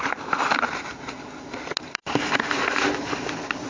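Thin box cardboard being folded and creased by hand close to the microphone: rubbing and crackling with many small clicks, broken by a brief dropout a little over two seconds in.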